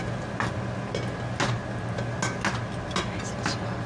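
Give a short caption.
Metal tongs clinking and scraping against a metal baking pan and a stainless steel pot as meatballs are moved from one to the other: many short sharp clinks.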